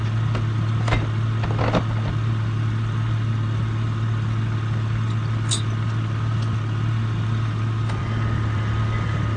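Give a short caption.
An engine idling steadily, a low even hum, with scattered sharp metallic clicks and clinks as the winch line and its hook hardware are handled.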